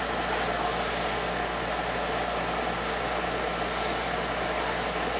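Steady background hiss with a faint low hum, as from a fan or room ventilation picked up by a phone microphone. One sharp click comes about a third of half a second in.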